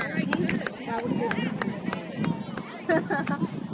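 Indistinct overlapping voices of spectators and players calling out at a youth soccer match, with a few sharp ticks.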